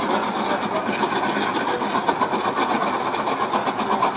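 Steam locomotive working a train of coaches, its exhaust beating in a quick, even rhythm as it approaches.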